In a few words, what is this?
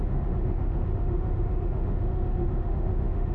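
engine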